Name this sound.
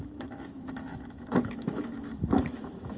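knock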